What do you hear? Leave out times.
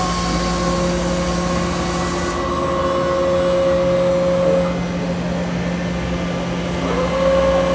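Kuraki KBT-11WA CNC horizontal boring mill running its program.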